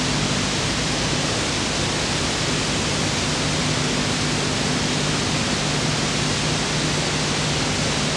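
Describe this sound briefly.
Steady loud hiss with a low electrical hum underneath and no other sound: the noise floor of an old video transfer of silent film footage.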